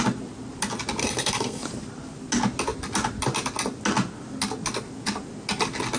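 Typing on a computer keyboard: quick runs of key clicks, with a short pause a little before halfway.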